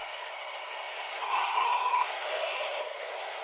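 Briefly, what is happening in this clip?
Shortwave static and hiss from the QFX R-39 portable radio's small speaker as its dial is tuned across the band. The sound is thin.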